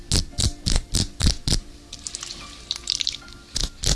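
Aloe vera gel squelching between hands worked close to the microphone: quick wet taps about four a second, then softer sticky crackling, and two more taps near the end.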